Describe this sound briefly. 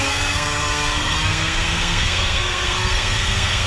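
Rotax two-stroke kart engine at full throttle, its pitch climbing steadily as the kart accelerates down a straight.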